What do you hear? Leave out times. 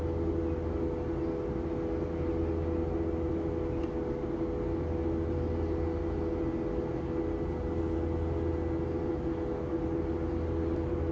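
Cabin noise of a Boeing 737-800 in flight: the steady drone of its CFM56 turbofan engines and airflow.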